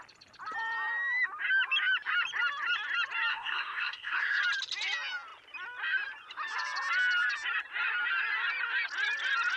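A flock of geese honking, many calls overlapping, with a short lull about five and a half seconds in.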